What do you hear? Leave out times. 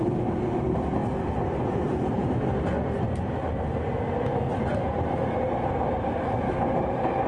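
JR East 209 series electric train running, heard from inside the car.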